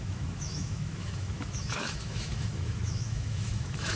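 Outdoor ambience: a short high chirp that dips and rises, repeating about once a second, over a steady low rumble. Two sharp crackles cut through it, a loud one about halfway through and a smaller one near the end.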